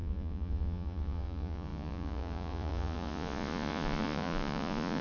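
Electric locomotive hauling double-deck coaches pulls in alongside the platform. The rush of wheels and running gear on the rails builds from about one and a half seconds in.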